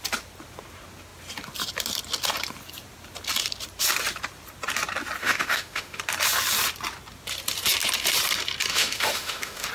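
Tissue paper rustling and crinkling as a wallet is pulled out and unwrapped from it, in irregular bursts.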